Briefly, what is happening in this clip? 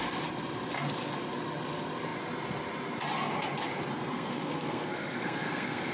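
Metal baking tray with a foil-wrapped milkfish being handled on an open oven door and slid into the oven: a few sharp clicks and a rustle.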